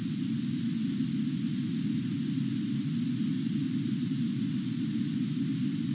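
Steady hiss with a low hum underneath, the background noise of a voice recording in a pause without speech.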